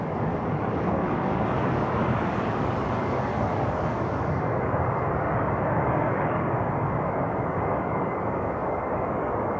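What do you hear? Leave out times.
Fighter jet taking off.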